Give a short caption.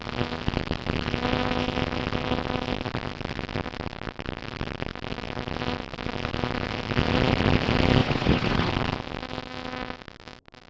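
Electric motor and propeller of a Bixler model plane heard through its onboard camera, buried in loud rough wind noise that cuts out briefly several times.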